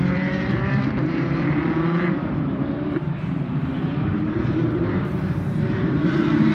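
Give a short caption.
British Touring Car Championship race cars' two-litre turbocharged four-cylinder engines at full throttle as the cars race past one after another. Their pitch climbs again and again through the gears.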